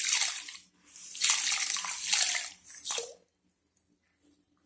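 Coarse rock salt poured from a small steel cup into a bucket of water: a hissing patter of grains into the water in a short pour, a longer one and a brief last one, stopping about three and a half seconds in.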